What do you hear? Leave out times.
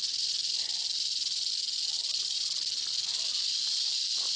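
Western diamondback rattlesnake rattling its tail: a steady, high, dry buzz that goes on without pause.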